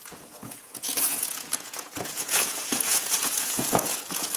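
Clear plastic shrink-wrap being pulled off a cardboard box and crinkling, with a few light knocks from the box being handled.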